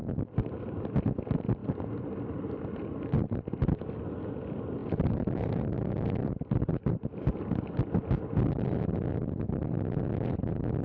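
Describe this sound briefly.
Wind buffeting the microphone of a bike-mounted action camera riding at about 15–18 mph, with a steady rumble and frequent irregular pops and knocks.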